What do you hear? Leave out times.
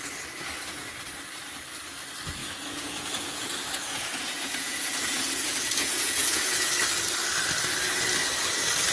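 Model electric train running on its track: a steady running noise with a faint constant whine and occasional sharp clicks of the wheels over the rail joints.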